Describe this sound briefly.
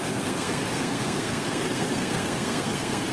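Rain-swollen mountain stream rushing and cascading over rocks in flood, a steady, unbroken sound of churning white water.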